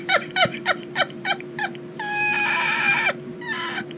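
A man's high-pitched laughter: a run of short squeals that each drop in pitch, about four a second, growing fainter. Then comes one drawn-out squeal past the middle, and a few short ones after it.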